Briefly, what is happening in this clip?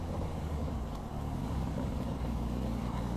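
Suzuki GSX-S1000's inline-four engine pulling hard under acceleration.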